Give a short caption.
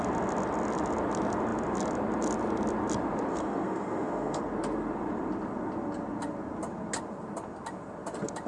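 Inside the cabin of a 2005 Audi A4 on the move.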